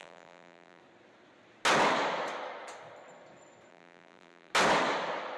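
Two handgun shots about three seconds apart. Each is a sharp crack followed by a long echoing decay inside the indoor shooting range. The echo of a shot fired just before is still dying away at the start.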